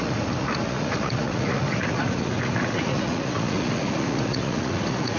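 Steady low room hum with a few faint, light clicks scattered through it.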